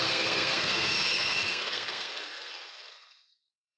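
An orchestra's last held note stops just after the start, leaving studio-audience applause on an old radio broadcast recording. The applause fades out to silence about three and a half seconds in.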